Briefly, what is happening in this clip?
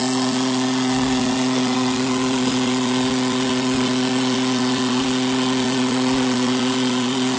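Small brushed DC motor running at 12 volts and spinning a homemade transparent plastic-bottle propeller.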